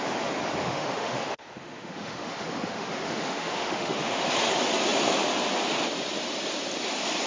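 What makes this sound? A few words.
surf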